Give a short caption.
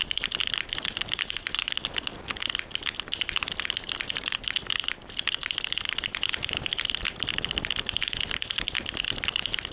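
Continuous typing on a Bakeneko 60% mechanical keyboard with stock Durock Light Tactile switches, a polycarbonate plate and ABS keycaps: a dense run of key clacks.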